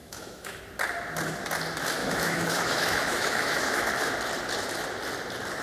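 Applause from a room of onlookers: a few scattered claps, then the whole audience joins in about half a second in, a steady clapping that eases off slightly near the end.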